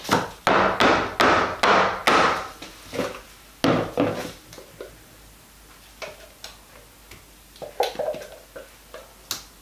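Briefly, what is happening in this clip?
Clusters of sharp knocks and taps as a plastic pouring jug of thick cold process soap batter is rapped against a wooden loaf mould to get the batter out; the batter is thickening too fast.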